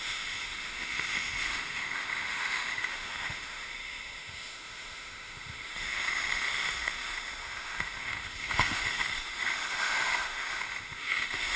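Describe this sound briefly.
Skis hissing and scraping over packed snow, swelling and fading in long waves.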